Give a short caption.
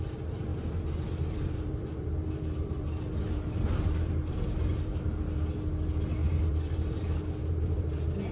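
2005 New Flyer C40LF transit bus driving along, heard from inside the cabin: its Cummins Westport C Gas Plus natural-gas engine and drivetrain give a steady low drone and hum over road noise.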